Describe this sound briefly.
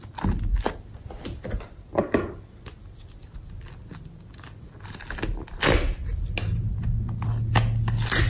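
Pink foam clay being torn and peeled out of a thin clear plastic mold.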